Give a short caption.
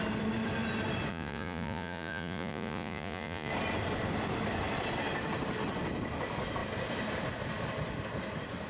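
Double-stack intermodal freight cars rolling past close by, with a steady clatter of steel wheels over the rail and a high ringing squeal from the wheels.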